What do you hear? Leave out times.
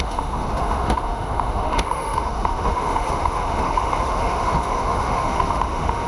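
Recumbent trike rolling along a concrete bike path: steady rushing wind and road noise on the trike-mounted camera, with a few sharp clicks and rattles.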